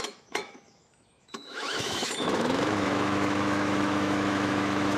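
Craftsman 6.25 hp lawn mower engine being spun over by a power drill on the flywheel nut, after a few clicks; it catches about two seconds in, revs up and settles into steady running by about three seconds in. It runs at its just-adjusted idle speed.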